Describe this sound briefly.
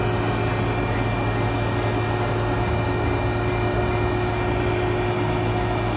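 Diesel engine of a railway work vehicle running steadily as it travels along the track, with an alarm giving short, evenly spaced beeps.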